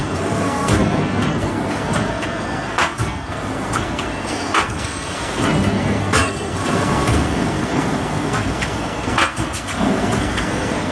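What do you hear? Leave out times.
Hydraulic angle-iron flange punching and cutting machine at work.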